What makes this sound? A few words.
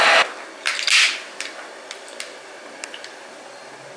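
lighter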